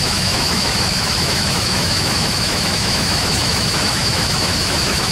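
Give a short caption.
Steady, high-pitched drone of insects over an even background hiss.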